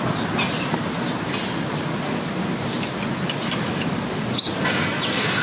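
Caged fire red songbird giving a few faint short chirps, then a sharp high chirp a little before the end followed by a brief twittering phrase.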